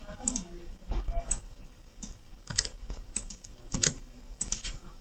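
Computer keyboard typing: faint, irregular key clicks as a password is keyed in.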